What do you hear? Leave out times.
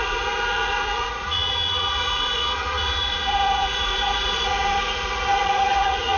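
Many car horns honking at once from a slow convoy of passing cars, held and overlapping into a continuous wall of steady tones over a low traffic rumble.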